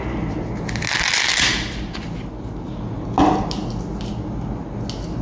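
Hook-and-loop fastener on the flap of a Victorinox nylon knife pouch ripped open, one rasping tear of about half a second. A couple of seconds later a single sharp click, then faint ticks as the knife is handled at the pouch mouth.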